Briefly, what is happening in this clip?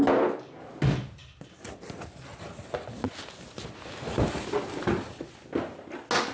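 A cardboard TV carton being opened by hand: flaps pulled up and scraped.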